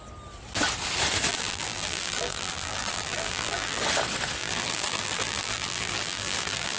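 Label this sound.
plastic bag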